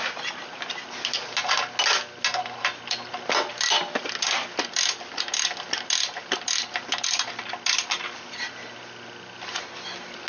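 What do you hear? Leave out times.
Hand socket ratchet clicking in quick runs of strokes, with short pauses between the runs, as a fastener is turned.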